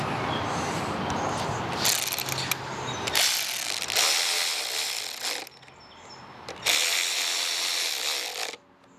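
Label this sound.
cordless drill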